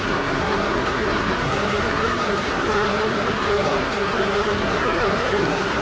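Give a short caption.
Kawasaki ZX150 (Ninja 150 RR) two-stroke single-cylinder engine held flat out at top speed, its note steady and unchanging, with heavy wind rush over the microphone.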